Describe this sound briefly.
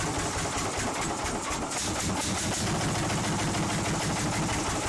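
Lanz Bulldog's single-cylinder two-stroke hot-bulb engine running on its first start after 40 years, a loud, steady, rapid stream of sharp exhaust pops.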